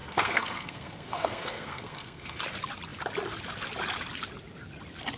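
Shallow water splashing and sloshing as people wade around a large shark held in the shallows, in irregular short splashes.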